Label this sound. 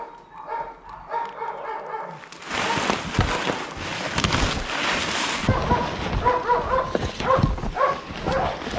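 dog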